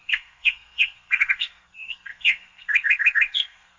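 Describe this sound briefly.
Bird chirping: a string of sharp, high chirps, some in quick runs of four or five.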